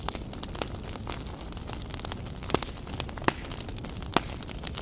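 Wood fire of logs and glowing embers burning with a steady hiss and light crackle, with a few sharp louder pops in the second half.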